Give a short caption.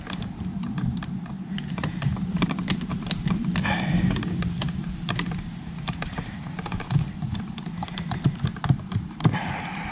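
Irregular light clicks and taps of hand tools and stiff copper wire being handled at an electrical outlet, a screwdriver working the outlet's terminal screws, with a few brief scraping sounds in between.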